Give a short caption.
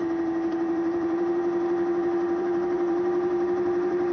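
Small electric pitching machine's motor humming steadily.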